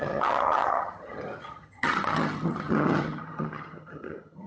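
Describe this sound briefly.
Two beagles scuffling with each other, giving bursts of growling and barking with short pauses between.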